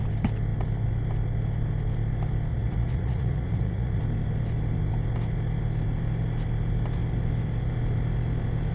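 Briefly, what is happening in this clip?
Steady low room hum with a few faint, scattered computer mouse clicks.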